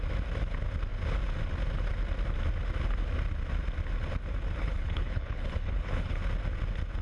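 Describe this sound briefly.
Steady, loud wind rush on the camera microphone of a motorcycle travelling at highway speed, with engine and road noise blended underneath on a wet highway.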